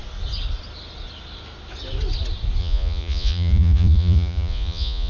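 Birds chirping faintly in the background over a low, uneven rumble that swells to its loudest about three and a half seconds in.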